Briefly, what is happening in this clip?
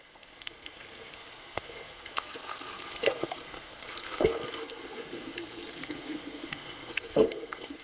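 Underwater sound picked up by a camera held below the surface while snorkelling.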